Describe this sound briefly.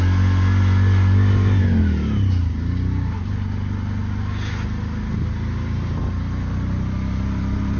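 Motorcycle engine running as the vehicle rides along a road, with steady road noise.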